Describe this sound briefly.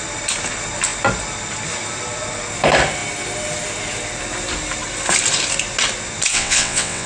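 Cookware knocking and clicking.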